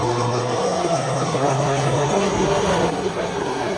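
Piper Meridian's Pratt & Whitney PT6A-42A turboprop spooling up during engine start, heard inside the cockpit: steady engine noise under a high whine that rises slowly in pitch as the gas generator accelerates after light-off. A normal start, which the pilot calls a good start, with ITT peaking about 720°C.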